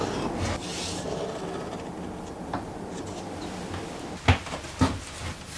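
Wood glue squeezed from a plastic bottle and spread along the edges of a wooden box frame, a faint rubbing hiss. Then a few light knocks, the loudest near the end, as the bottle is set down on the wooden workbench and a plywood panel is handled.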